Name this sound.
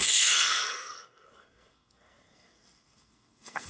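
child scream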